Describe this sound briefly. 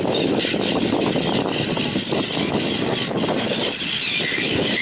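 A flock of silver gulls calling as they squabble over scraps.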